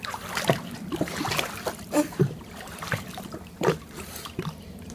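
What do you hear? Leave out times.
Swimming-pool water splashing and sloshing as a child paddles and climbs out of the pool, heard as a scatter of short, irregular splashes and drips.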